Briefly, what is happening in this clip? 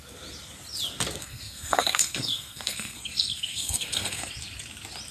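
Occasional sharp knocks and rattles from a manual wheelchair being handled beside an auto-rickshaw.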